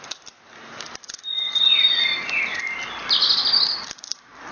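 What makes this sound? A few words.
bird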